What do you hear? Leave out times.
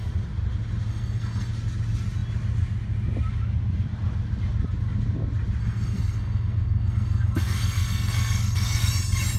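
Freight train of tank cars rolling by.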